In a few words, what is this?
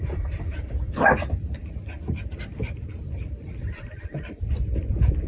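dog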